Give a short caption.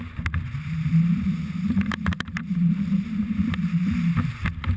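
Heavy wind rumble on a helmet-mounted camera's microphone during a fast downhill mountain-bike descent, with the rattle and knocks of the bike and its tyres over loose rocky gravel.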